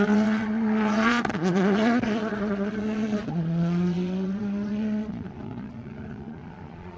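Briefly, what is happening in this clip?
Drift car's engine held at high revs, its pitch wavering up and down.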